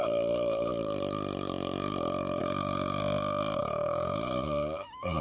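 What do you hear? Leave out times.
A man belching one long, drawn-out, low-pitched burp through a wide-open mouth, its pitch wavering as it goes.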